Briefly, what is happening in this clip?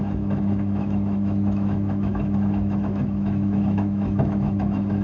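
Midea front-loading washing machine turning its drum with a wet load of clothes: a steady motor hum with water swishing and the clothes tumbling and knocking.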